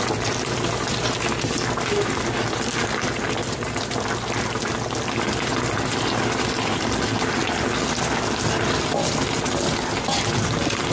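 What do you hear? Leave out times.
Pot of misua and sardine soup boiling, a steady bubbling hiss that grows a little louder as it goes.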